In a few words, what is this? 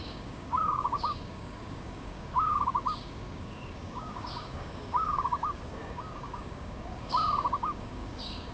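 dove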